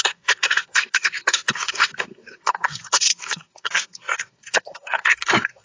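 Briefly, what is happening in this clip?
Dry plant stalks crunching, rustling and scraping as they are handled and pushed into a small cement stove's fuel opening, in a run of irregular crackles.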